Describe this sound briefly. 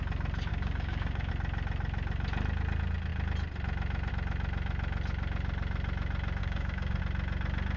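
Tractor engine running steadily, its speed shifting a few times, with a few sharp metal knocks.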